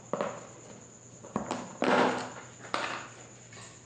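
Several light knocks and clicks of a plastic salt container being handled and set down on a wooden table, the loudest knock about two seconds in.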